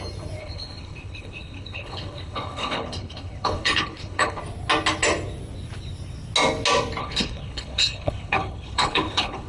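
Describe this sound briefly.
A hand wrench working the nuts on a power tiller's metal wheel hub: irregular sharp metallic clicks and knocks, some ringing briefly, with short quicker runs of clicking.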